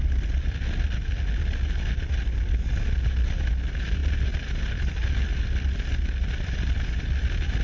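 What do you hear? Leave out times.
Motorcycle cruising at highway speed: heavy wind rush over the microphone on top of a steady low engine rumble, unchanging throughout.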